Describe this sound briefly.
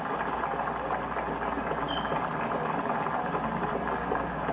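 Recorded crowd applause and cheering from the 1963 "I Have a Dream" speech, played back through a TV's speakers in a large room, steady throughout.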